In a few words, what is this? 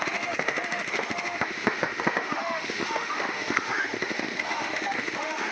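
paintball gun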